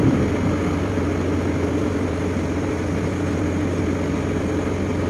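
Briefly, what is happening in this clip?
Steady low engine drone with wind and water noise, heard aboard a vessel underway in a harbour.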